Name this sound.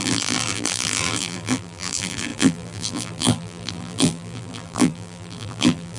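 slime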